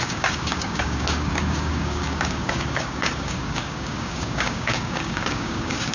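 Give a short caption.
A deck of tarot cards being shuffled by hand: a run of faint, quick, irregular card clicks.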